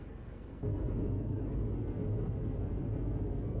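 Steady low drone of a car's engine and tyres heard from inside the moving car, starting abruptly about a second in; a quieter low rumble comes before it.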